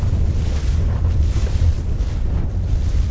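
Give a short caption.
Wind buffeting the microphone as a loud, steady low rumble, with gusts coming and going over the wash of water around a small boat.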